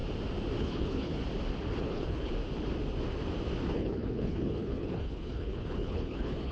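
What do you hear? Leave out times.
Wind buffeting the camera microphone on a 2016 Zero FXS electric motorcycle.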